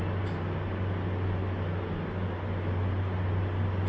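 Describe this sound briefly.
Otis 2000 H hydraulic lift car running.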